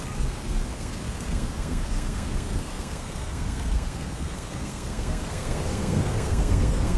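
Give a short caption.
Heavy rain falling steadily.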